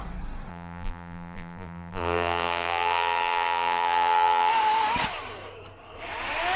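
EGO 18-inch 56-volt battery chainsaw's electric motor spinning up with a rising whine about one and a half seconds in and cutting through a log at a steady pitch. It eases off briefly about five and a half seconds in, then spins back up and carries on cutting.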